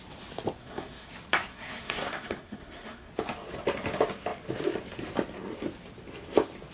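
Soft rustling and scattered light knocks of books and paper being handled.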